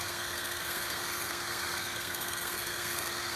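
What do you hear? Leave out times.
Backpack vacuum cleaner running steadily while vacuuming a desktop through its hose and wand: an even rush of air with one constant tone in it.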